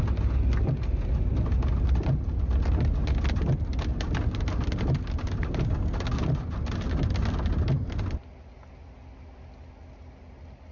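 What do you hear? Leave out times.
Rain falling on wet pavement.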